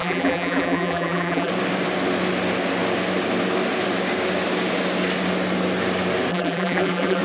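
A steady, unbroken machine hum with a rushing noise over it, holding one low pitch throughout.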